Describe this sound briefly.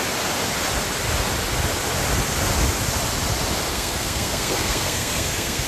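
Steady rush of a three-tier waterfall about 20 m high, water pouring over a cliff into the pool below.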